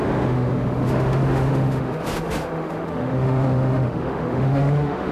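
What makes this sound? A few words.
quadcopter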